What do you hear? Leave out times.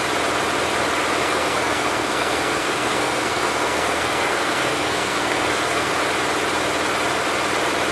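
Richpeace 20-head flat embroidery machine running steadily at 1200 RPM, all heads stitching at once.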